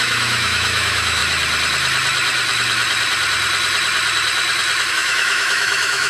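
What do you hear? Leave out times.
The small DC motor and belt drive of a homemade, USB power-bank-powered scroll saw running steadily, a constant high whirring over a steady hum.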